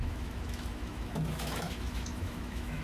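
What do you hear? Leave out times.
Steady rush of water running into a glass aquarium.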